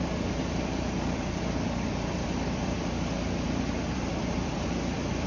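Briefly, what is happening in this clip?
A small engine running steadily, plausibly the spray rig's pump engine, under the hiss of water spraying from a hose nozzle.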